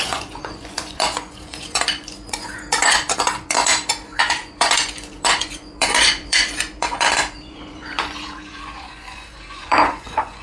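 Steel spoon scraping and knocking against a ceramic bowl as rice and urad dal are tipped out of it into a pot of boiling water: a quick run of sharp clicks and scrapes, then a single knock of the spoon stirring in the steel pot near the end.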